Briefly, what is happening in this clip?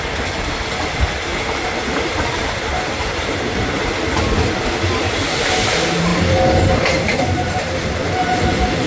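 Train running along the tracks: a steady low rumble and rattle with scattered knocks.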